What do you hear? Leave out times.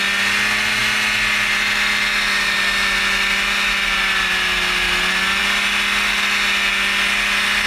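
The Rotax engine and propeller of a powered parachute running steadily at flying power, with wind rushing over the microphone.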